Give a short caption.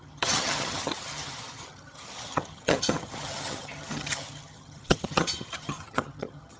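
Metal pots, lids and kitchen utensils clinking and knocking against each other and the stove, in scattered sharp strikes.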